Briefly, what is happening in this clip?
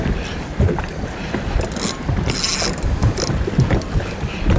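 Wind on the microphone and choppy water against a small boat's hull, with irregular clicks and rattles from a spinning rod and reel being handled.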